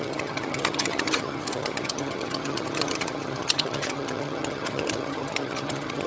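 Light clicks and taps of hands handling a small toy monster truck close to the microphone, fingering its wheels and axle, over a faint steady hum.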